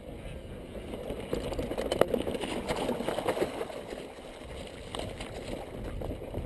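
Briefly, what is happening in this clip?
Yeti 575 mountain bike rolling down a rocky, stone-slabbed trail: tyres running over stone and gravel, with frequent knocks and rattles from the bike as it hits rocks.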